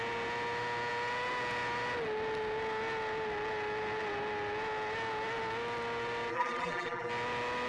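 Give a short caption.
Formula 500 dirt-track race car's 500cc motorcycle engine running hard at high revs, heard from on board the car. The pitch holds high and steady.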